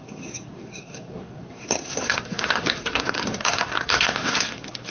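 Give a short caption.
Food packaging being unwrapped by hand: shrink-wrap and label tearing off a ceramic rice pot, with scattered light clicks and knocks of the pot and its wooden lid.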